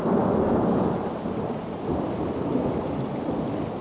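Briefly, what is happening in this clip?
Thunder rumbling and rolling.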